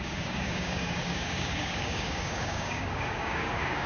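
Road traffic: cars driving past on a wet road, a steady low rumble with tyre noise that grows slightly louder.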